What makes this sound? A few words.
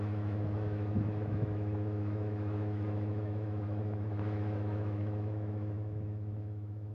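boat engine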